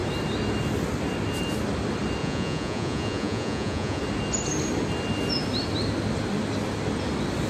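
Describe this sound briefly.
Steady urban background noise.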